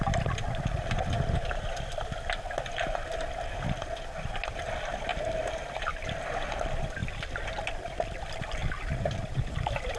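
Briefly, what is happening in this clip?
Muffled underwater sound picked up through a GoPro Hero3 Black's waterproof housing: a low rumble of moving water with a steady hum and scattered sharp clicks.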